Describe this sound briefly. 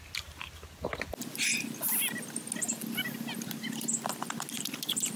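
Close-up eating sounds: a person biting and chewing crunchy food, with wet mouth clicks and lip smacks.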